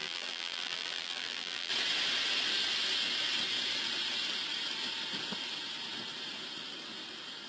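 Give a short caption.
A moving train heard from inside the driver's cab, with a steady rumble and hiss.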